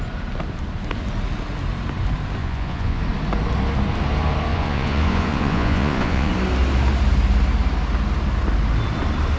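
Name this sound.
road traffic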